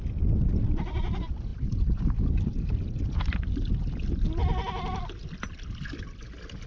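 Livestock bleating: two short, quavering bleats, about half a second in and about four and a half seconds in, over a constant low rumbling noise.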